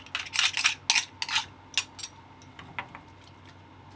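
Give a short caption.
A short metal clam knife scraping and clicking against the shells of mirugai (Japanese horse clams) as they are pried open and the meat is cut away, in irregular clusters of sharp scrapes and taps.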